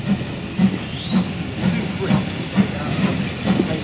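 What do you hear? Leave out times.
Steam locomotive starting away.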